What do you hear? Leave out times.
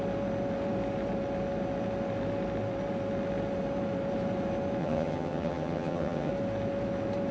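Cat 140G motor grader's diesel engine running steadily while the grader travels along a sealed road, heard from the cab. A constant whine sits over the engine drone.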